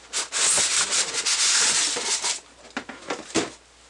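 Styrofoam packing block being slid out of its cardboard box, a long scraping rub, then a few short knocks as it is set down on a wooden desk.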